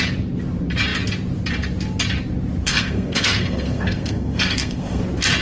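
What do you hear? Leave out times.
Wooden beads of a children's bead-maze toy being slid along its wire loops and clacking together, in about eight short, irregular clacks.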